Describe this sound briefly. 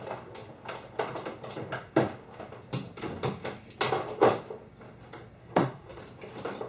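Irregular clicks, taps and rustles of hands handling small parts and cables on a workbench, as an adapter is connected up.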